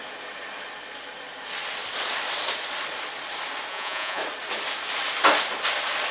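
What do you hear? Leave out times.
Bosch Logixx WAS32461GB front-loading washing machine tumbling its load in the rinse of an easy-care cycle. Wet laundry swishes and sloshes in the turning drum.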